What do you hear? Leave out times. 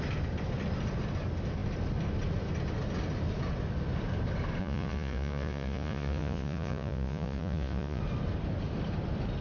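Freight cars rolling over a steel girder bridge: a steady loud rumble with the clatter of wheels on the rail joints.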